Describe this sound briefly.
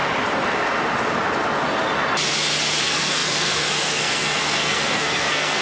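Steady hissing rush of steel being cut and worked.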